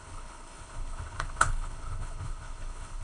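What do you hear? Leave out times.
Scattered small clicks and taps of fingers and small parts on a laptop keyboard as the screws are put back in.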